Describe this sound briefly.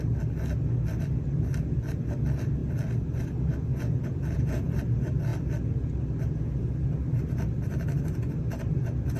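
Mechanical pencil scratching across a drawing panel in many short, quick shading strokes.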